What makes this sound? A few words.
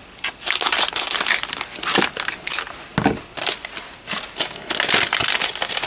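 plastic bag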